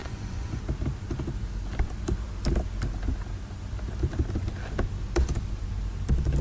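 Computer keyboard keys being typed in short, irregular strokes, with two louder clicks near the end.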